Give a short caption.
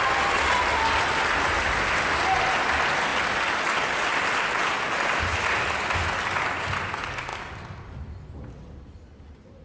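Theatre audience applauding steadily, with a few voices calling out from the crowd.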